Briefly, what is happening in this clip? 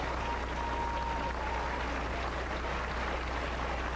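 Large crowd applauding steadily, with dense overlapping clapping that holds at an even level throughout.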